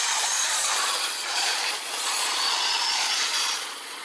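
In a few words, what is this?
RC car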